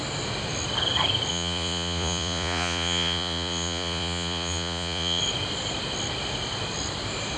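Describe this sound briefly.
Insect chorus.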